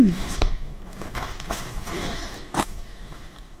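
Footsteps on the leaf-littered dirt of a forest trail, about two steps a second, after a short murmured "hmm" at the start.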